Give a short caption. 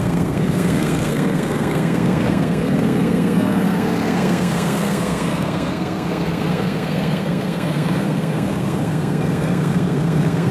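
Quarter midget race cars' small engines running steadily as the cars lap a dirt oval, a continuous engine drone with no break.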